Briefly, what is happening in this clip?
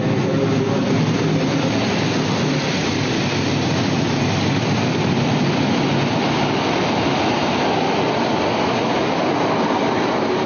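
Passenger trains running fast past a station platform: an electric commuter train rushes by with loud wheel and rail noise.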